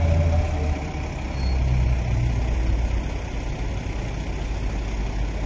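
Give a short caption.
Diesel locomotive engine running as it hauls a train slowly through a yard, a low drone that swells and eases several times.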